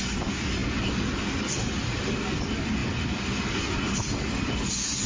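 Diesel-electric locomotive of class ZCU-20 (GE U20C) working under power, heard from close behind it: a heavy, steady engine rumble. A few brief hissing rushes of noise come and go over it.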